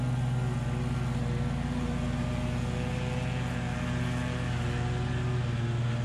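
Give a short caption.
Stand-on zero-turn lawn mower engine running steadily while the mower cuts tall, overgrown grass.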